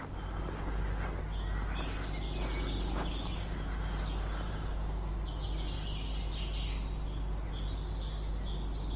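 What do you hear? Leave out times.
Outdoor ambience.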